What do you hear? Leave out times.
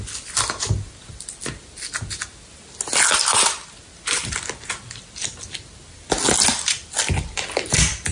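Soft clay and glossy slime being peeled, pressed and squished by hand.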